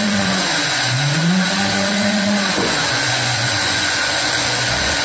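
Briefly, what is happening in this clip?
Sawmill machinery running with a steady hum and whine. Over it, a motor or engine repeatedly speeds up and slows down.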